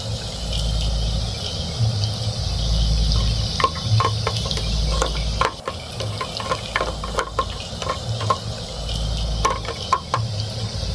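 Steady frying sizzle from a toy kitchen set, with a low hum that swells about every second and a half. From about four seconds in come light clicks and taps as a plastic spatula stirs and scrapes in a toy frying pan.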